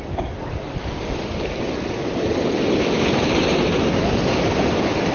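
Sea waves washing onto the shore, swelling to a louder surge about three to four seconds in.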